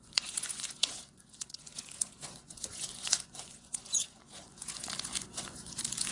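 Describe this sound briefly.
Blue bead-filled slime being squeezed, pressed and stretched by hand, giving a dense, irregular crunchy crackling as the beads pop and rub against each other.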